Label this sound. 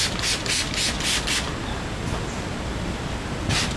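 spray bottle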